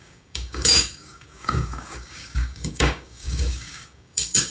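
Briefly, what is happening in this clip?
Small glass pieces clinking and knocking on a hard surface as a glass dip pen and its glass pen rest are handled.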